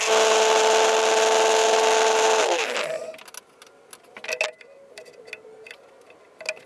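Table saw running for a few seconds, then its motor tones drop in pitch as it stops. Clicks and knocks of the MDF workpiece being handled on the saw table follow, and the saw starts up again near the end.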